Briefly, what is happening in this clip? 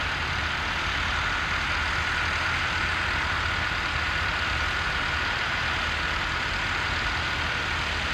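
Massey Ferguson tractor's diesel engine running steadily under load as it pulls a mounted plough through stubble, with a faint steady whine above the engine note.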